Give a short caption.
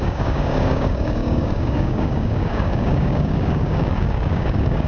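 KTM SMC R supermoto's single-cylinder engine running under way at road speed, with a steady rush of wind over the microphone. The engine note rises and falls a few times as the throttle is opened and eased.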